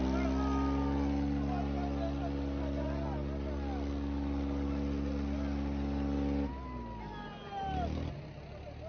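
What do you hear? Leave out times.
Tractor diesel engine running hard at high revs in a tug-of-war pull.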